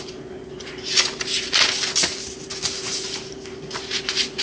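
Paper being handled: soft rustles and crinkles with a few light taps, the sharpest just under two seconds in, over a faint steady hum.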